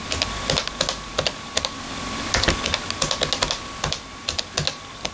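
Typing on the built-in keyboard of a Toshiba T1850 laptop: irregular runs of key clicks, densest in the middle, as a web address is entered.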